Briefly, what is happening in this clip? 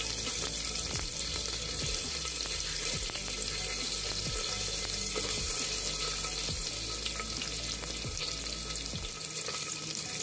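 Sliced onions sizzling in hot ghee with cumin seeds in a pressure cooker: a steady frying hiss with many small scattered crackles.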